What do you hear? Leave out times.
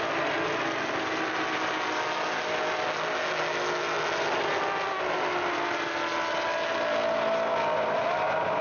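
Engines of a pack of sports race cars running together as the field goes by: a steady, loud drone of many engine notes, sliding down and back up in pitch against each other.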